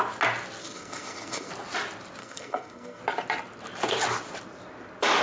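Hard plastic graded-card slabs clacking and tapping against each other and the cardboard box as they are lifted out: a scatter of short clicks, the loudest a sharp knock near the end.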